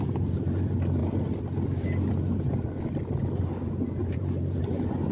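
A fishing boat's engine running with a steady low hum, under wind and sea-water noise.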